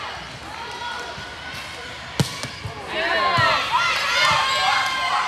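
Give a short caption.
Indoor volleyball rally on a hardwood gym court: sharp ball strikes and sneakers on the court, under spectators shouting and cheering in several bursts.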